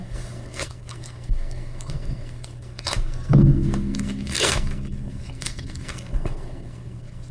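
A trading-card pack wrapper being torn open by gloved hands: short crinkles and rips, a sharp thump about three and a half seconds in, then a longer tear about a second later.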